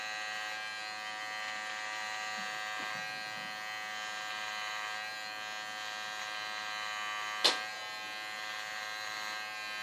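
Electric hair clippers with a guard running steadily with an even buzz as they shave up the side of the head, with one sharp click about seven seconds in.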